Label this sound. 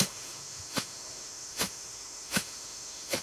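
insects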